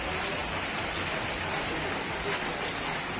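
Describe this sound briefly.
Steady rain falling, an even hiss of rain on surfaces.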